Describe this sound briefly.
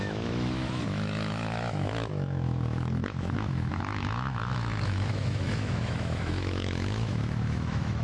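Youth racing quad (ATV) engines revving hard as riders pass along a dirt trail one after another, their pitch rising and falling over and over with the throttle and each pass, over a steady engine drone from quads further off.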